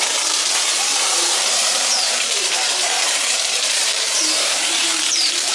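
A steady, even hiss, with a few short, high, falling chirps like small birds about two, four and a half and five seconds in.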